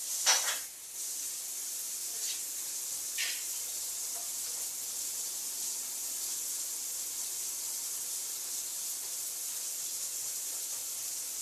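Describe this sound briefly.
Shower water running in a steady, even hiss, with a few faint knocks and clicks.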